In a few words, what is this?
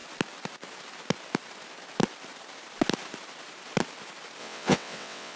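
clicks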